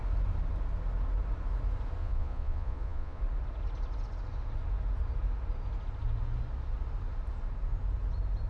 all the mornings of the ... - jan 30 2013 wed
Maribor, Slovenia, 30 January 2013